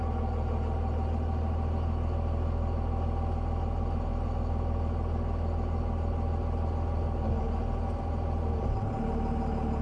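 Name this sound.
diesel engine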